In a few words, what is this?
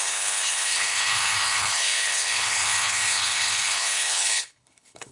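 engraving tool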